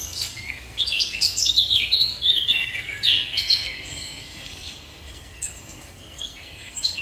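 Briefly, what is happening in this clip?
Small songbirds chirping and twittering in quick runs of high notes, in four bouts separated by short lulls, over a steady low rumble.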